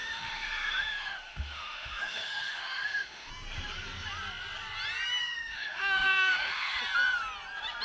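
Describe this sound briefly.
Riders on a swinging pirate-ship ride screaming, shouting and laughing together, many voices overlapping and rising and falling with each swing, over a low rumble of wind on the camera.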